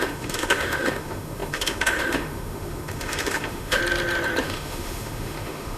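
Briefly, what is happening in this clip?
A landline telephone being dialed by hand.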